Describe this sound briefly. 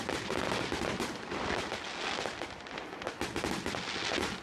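Fireworks display.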